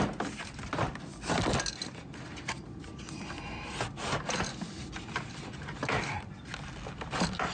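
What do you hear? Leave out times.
The plastic dual electric cooling-fan shroud of a 2011 Cadillac Escalade being worked out of the engine bay: irregular plastic knocks, clicks and scraping as it catches on the radiator and transmission oil cooler lines.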